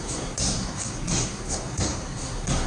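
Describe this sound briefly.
Playing cards dealt one at a time off a deck onto a leather ottoman into piles.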